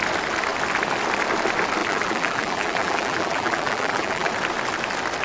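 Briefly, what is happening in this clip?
Large crowd of uniformed officers applauding: dense, steady clapping.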